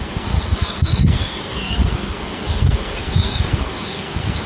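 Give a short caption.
Wind buffeting the microphone in irregular low gusts, over small birds chirping and warbling high and a faint steady high-pitched insect trill.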